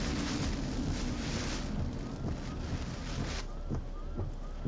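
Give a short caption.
Wind-driven rain of Hurricane Idalia's outer bands.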